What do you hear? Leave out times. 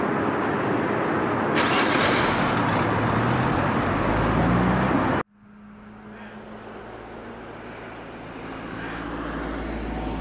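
Car engine sounds edited together in several pieces with abrupt cuts: an engine revving and running.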